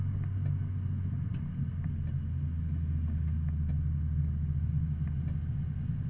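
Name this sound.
car engine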